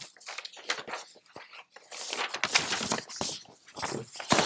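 Sheets of paper rustling and crinkling as they are shuffled through and handled, in a run of short irregular bursts that grows louder about two seconds in.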